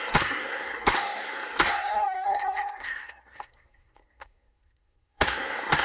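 Revolver fired in quick shots: five shots about half a second apart, a metal target ringing after the fifth, then a reload with a few small clicks, and three more quick shots near the end.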